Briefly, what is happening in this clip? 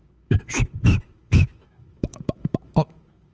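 A puppeteer's voice making short non-word vocal noises for a puppet character.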